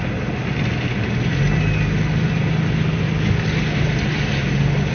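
Pickup truck's engine running steadily with tyre noise on a dirt track, heard from inside the cab; the engine note steps up slightly about one and a half seconds in.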